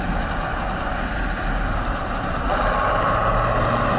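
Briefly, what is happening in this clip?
Bizon combine harvester's diesel engine running steadily.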